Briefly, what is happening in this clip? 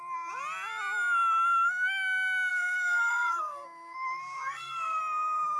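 Cats in a face-to-face standoff yowling at each other: long, drawn-out yowls that waver up and down in pitch, the warning cry of a confrontation.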